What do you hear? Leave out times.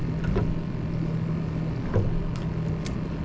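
A boat's motor running with a steady low hum, under wind and water noise.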